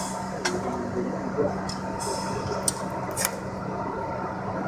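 R62A subway car standing at a station with its equipment running: a steady electrical hum with a fainter higher whine, a few sharp clicks and a brief air hiss about two seconds in.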